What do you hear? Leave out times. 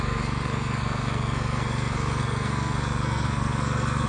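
Petrol engine of a walk-behind tractor running steadily while it pulls a mouldboard plough through soft soil.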